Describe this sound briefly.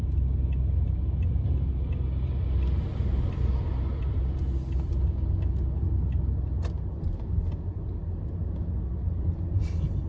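Steady low rumble of a moving vehicle, with scattered small clicks and rattles.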